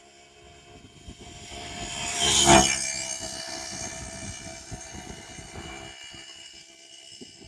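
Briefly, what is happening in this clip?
A motor vehicle passing close by on the highway.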